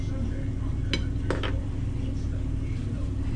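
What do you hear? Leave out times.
Kitchen clatter of a fork and skillet clinking on a glass-top stove over a steady low hum.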